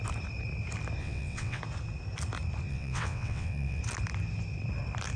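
Footsteps outdoors at night: scattered soft, irregular steps. Under them runs a steady high-pitched insect drone.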